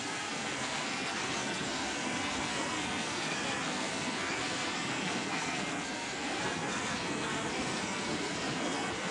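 Steady rushing water noise with no distinct events, as vehicles wade through a flooded street.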